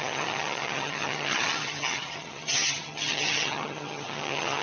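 Automatic bag palletizer running: a steady mechanical hum with short hisses of air, two close together about one and a half seconds in and a longer one about two and a half seconds in.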